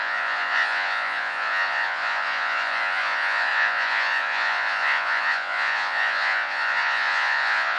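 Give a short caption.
A large flock of snow geese honking in a dense, unbroken chorus as the flock takes off and flies over the marsh.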